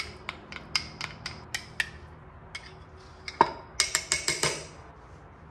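Metal spoon clinking against a small glass bowl while stirring a thick, creamy sauce: irregular light taps, with a quick run of louder clinks about three to four seconds in.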